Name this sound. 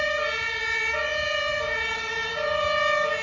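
siren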